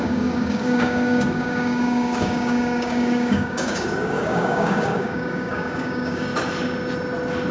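Glazed tile roll forming machine running with a steady motor hum. The hum stops about three and a half seconds in, and a few sharp metallic knocks follow while it is off. The hum starts again near the end.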